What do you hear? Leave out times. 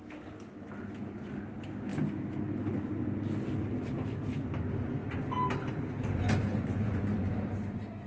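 Passenger elevator car ascending.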